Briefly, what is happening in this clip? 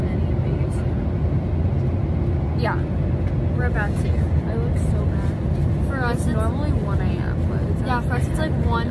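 Jet airliner cabin noise in flight: a steady low rumble of engines and airflow.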